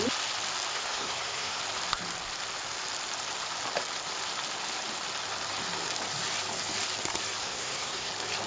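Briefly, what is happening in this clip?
Blended spice paste frying in oil in a nonstick wok, a steady sizzle, with a few light knocks of the wooden spatula stirring it.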